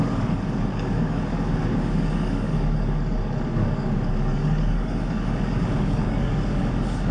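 Full-size backhoe loader's diesel engine running steadily under way, a loud low drone heard from inside the cab.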